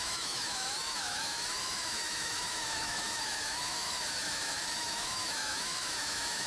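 FPV quadcopter's brushless motors and propellers whining in flight, the pitch wavering up and down as the throttle changes, over a steady hiss of rushing air.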